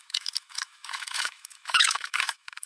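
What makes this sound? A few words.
scissors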